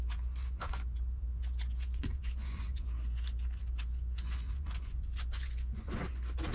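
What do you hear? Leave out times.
Clear plastic kit-parts bag crinkling as it is cut open with scissors and handled, with scattered sharp clicks of small plastic parts. A steady low hum runs underneath.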